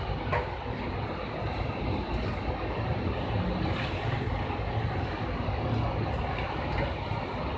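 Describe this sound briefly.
Raw cow's milk being scooped with a plastic dipper and poured into a basin, splashing, over a steady rushing background noise.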